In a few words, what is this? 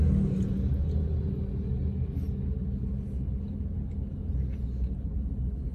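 car engine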